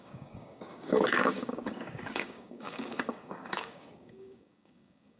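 Dry plant pieces handled and crackling: a burst of crackling about a second in, then a few scattered clicks.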